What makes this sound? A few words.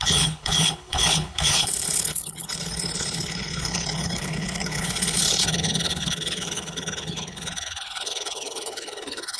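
file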